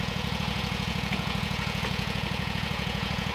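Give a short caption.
An engine running steadily at one constant speed.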